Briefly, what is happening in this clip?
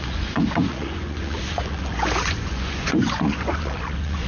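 Canoe paddling: the paddle blade swishing and splashing through the water stroke after stroke, over a low rumble of wind on the microphone.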